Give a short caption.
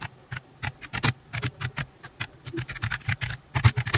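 Typing on a keyboard: quick, irregular keystroke clicks in runs, broken by short pauses, over a faint low hum.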